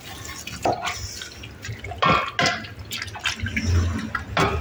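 Metal cookware clanking as a large pot of meat is tended: about half a dozen sharp knocks, a couple with a short metallic ring. A low steady hum comes in a little past halfway.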